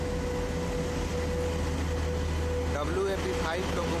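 WAP-5 electric locomotive rolling close past into the station: a steady deep hum with a constant mid-pitched whine over the noise of the train. A voice is heard briefly near the end.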